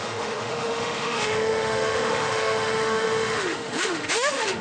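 A 1993 Formula 1 car's engine holds a steady high-revving note at full throttle. About three and a half seconds in, the pitch drops in quick steps with short rising blips and cracks, the pattern of downshifts under braking.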